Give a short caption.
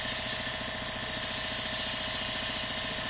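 Gravity-fed PointZero airbrush spraying acrylic paint: a steady hiss of air through the nozzle with a steady hum underneath.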